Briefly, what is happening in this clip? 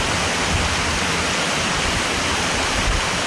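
Small creek running over rocks, a steady rush of water.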